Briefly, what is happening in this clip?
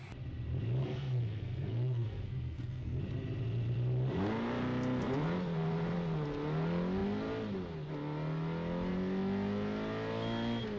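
TVR Cerbera's naturally aspirated flat-plane V8, first blipped in short revs while standing still.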